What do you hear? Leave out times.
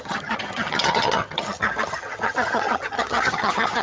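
Several ducks quacking in a busy, continuous chorus: agitated, flighty birds disturbed by a person in their pen.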